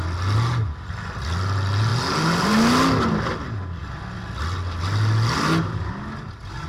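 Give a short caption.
Demolition derby car's swapped-in engine, heard from inside the cockpit, idling and being revved in short blips.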